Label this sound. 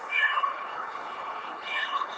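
cat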